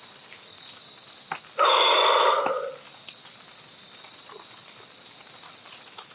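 Evening chorus of crickets, bell crickets among them, ringing steadily and high-pitched. About one and a half seconds in comes a loud breathy exhale like a sigh, fading over about a second. The chorus cuts off shortly before the end.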